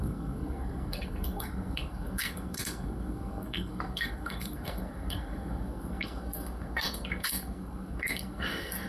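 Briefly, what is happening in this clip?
Hands rinsing out a cleaned squid mantle in a bowl of water: faint wet squishing and small splashes, with scattered soft clicks.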